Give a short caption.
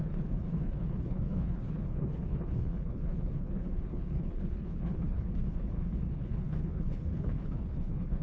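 Scania 590S truck's 13-litre straight-six diesel and tyres on a snow-covered road, heard inside the cab as a steady low drone while driving.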